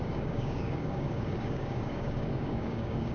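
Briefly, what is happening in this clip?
Steady loud rumble of engine and airflow noise on a Boeing 747-400 freighter's flight deck.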